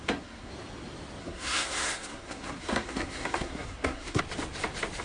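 Fingertips pressing and patting bread dough flat on a floured wooden board: soft, irregular small taps, with a brief brushing hiss about one and a half seconds in.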